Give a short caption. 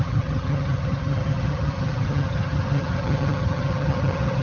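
A 2015 Arctic Cat Wildcat Trail's single-cylinder four-stroke engine idling steadily, with a rapid low thrum and a steady whine over it.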